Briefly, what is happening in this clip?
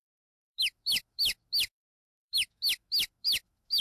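Chicks peeping: loud, sharp, high peeps that fall in pitch, given in quick runs of two to four.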